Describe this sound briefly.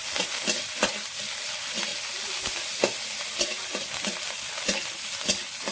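Sliced onions sizzling in hot oil in a steel kadai, stirred with a metal spatula that clinks and scrapes against the pan again and again over a steady frying hiss.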